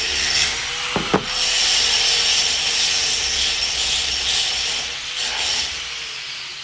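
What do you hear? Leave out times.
Workshop power tool running with a steady grinding noise.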